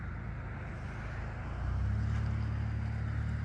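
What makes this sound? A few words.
pickup truck engine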